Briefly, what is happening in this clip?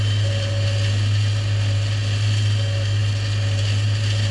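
New Holland tractor engine running under load while a Shelbourne hedge cutter's flail head spins, mowing grass on a ditch bank. A steady low drone with a higher whine above it.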